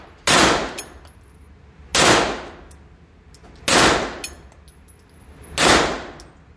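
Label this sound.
pistol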